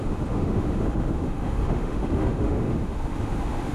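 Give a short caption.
Royal Enfield motorcycle running at a steady road speed, mixed with wind rush on the helmet microphone.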